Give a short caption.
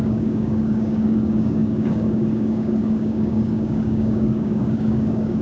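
Steady low hum at one constant pitch, with a few faint soft taps.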